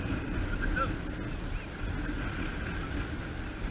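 Wind buffeting a camera microphone, a continuous uneven low rumble, with a faint steady higher hum behind it.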